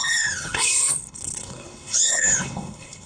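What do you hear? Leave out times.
Young kitten meowing: three high-pitched meows.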